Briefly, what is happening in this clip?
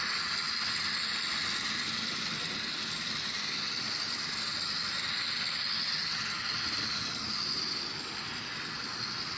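N-scale model freight train running on layout track: a steady whirring of a small locomotive motor and wheels on rail, with a high whine that wavers slightly in pitch.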